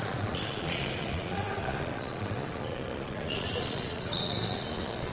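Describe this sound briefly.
Basketball game play on a court: the ball bouncing and players' shoes giving repeated short, high squeaks on the floor.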